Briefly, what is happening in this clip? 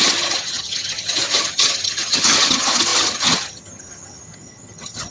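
Thin plastic bag crinkling and rustling as a kitten moves about and pounces in it. The crinkling comes in bursts.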